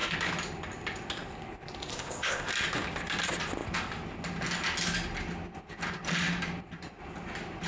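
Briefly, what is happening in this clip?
Plastic LEGO bricks clicking and rattling as a cockatoo pries them off a LEGO ship model with its beak, in irregular bursts.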